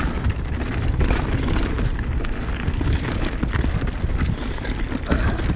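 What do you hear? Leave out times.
Pivot Firebird mountain bike descending a dirt singletrack at speed: heavy wind buffeting on the camera microphone, over a constant clatter of tyres and bike on the rough trail.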